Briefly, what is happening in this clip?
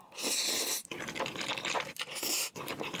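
Noodles being slurped up in several hissy pulls, with wet chewing and mouth sounds between them.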